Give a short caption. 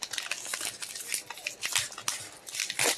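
A foil Pokémon booster pack crinkling as it is opened and its cards handled: a run of irregular crisp rustles and clicks.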